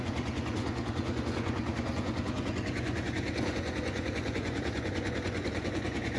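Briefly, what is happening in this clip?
Diesel garden tractor engine running steadily with an even, fast pulsing chug while towing another tractor on a chain.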